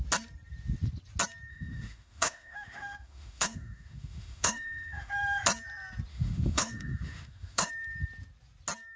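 Sharp clicks at an even pace of about one a second, each followed by a brief ringing tone, over a low rumble. Two short pitched calls come in about a third and about halfway through, and the sound fades out just before the end.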